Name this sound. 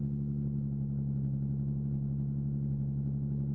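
car engine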